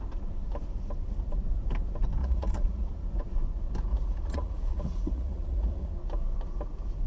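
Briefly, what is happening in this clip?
Car driving on a dirt road, heard from inside the cabin: a steady low rumble of engine and tyres.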